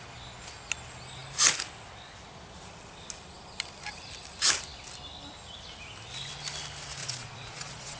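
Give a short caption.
Small fire of wood shavings and twigs crackling faintly, with scattered sharp clicks and snaps.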